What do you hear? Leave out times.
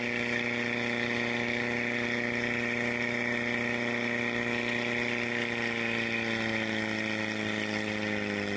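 Portable fire pump's engine running hard under load, driving water through the hose lines to the nozzles.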